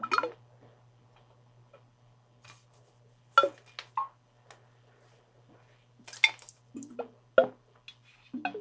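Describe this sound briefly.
Fingers tapping, scratching and handling a clear skull-shaped water container, making irregular clinks and taps, some with a brief ring. A faint steady low hum runs underneath.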